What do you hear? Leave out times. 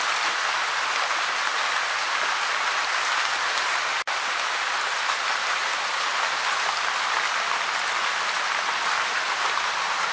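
Gentle rain falling steadily: an even hiss of many small drops, with single louder drop ticks now and then.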